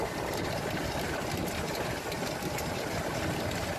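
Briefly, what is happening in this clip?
Golf cart driving along a paved road: a steady low rumble from the cart and its tyres, with light rattles and wind buffeting the microphone.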